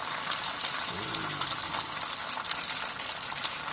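Egg whites sizzling in a hot frying pan, a steady hiss, with light clicks of a cooking utensil against the pan.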